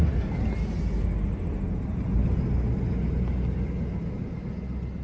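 Steady low rumble of a car's engine and road noise, fading toward the end.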